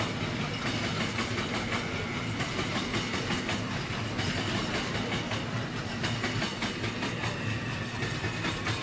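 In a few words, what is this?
train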